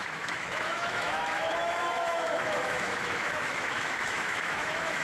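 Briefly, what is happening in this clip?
Audience applauding steadily in a hall.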